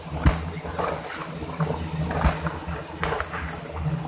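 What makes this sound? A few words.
digging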